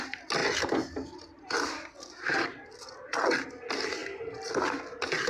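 A spoon scraping and stirring a moist semolina (rava) mixture in a pan as hot milk is worked in, in repeated short strokes a little over one a second.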